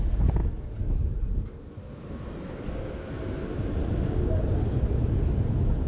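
Wind rushing and buffeting over the microphone of a rider's action camera as a fairground thrill ride swings them through the air. The rush eases about one and a half seconds in, then builds again.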